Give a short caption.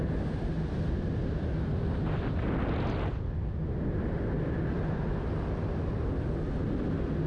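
A crew boat's engines run steadily under way, a constant drone with a low hum, mixed with wind buffeting the microphone and water rushing past the hull.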